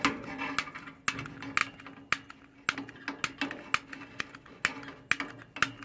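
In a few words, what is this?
lighter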